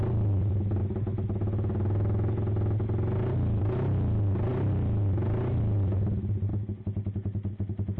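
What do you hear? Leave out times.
Yamaha R15 V3's 155 cc single-cylinder engine running through an AR Austin aftermarket exhaust.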